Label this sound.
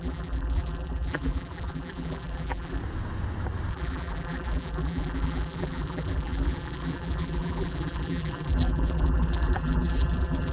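diesel locomotive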